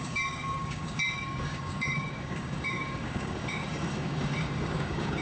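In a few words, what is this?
train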